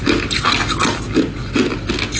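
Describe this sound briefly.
Hard clear ice being chewed: fast, repeated crunches as the ice breaks between the teeth, with short pauses between runs of bites.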